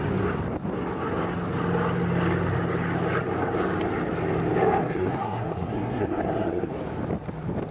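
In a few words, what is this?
propeller aircraft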